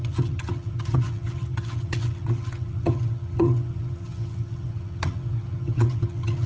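Silicone spatula scraping beaten egg whites out of a metal bowl into a glass bowl of batter, with a few scattered light taps and knocks of the spatula against the bowls. A steady low hum sits underneath.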